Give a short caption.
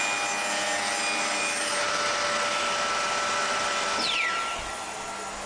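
Table saw running with a steady whine.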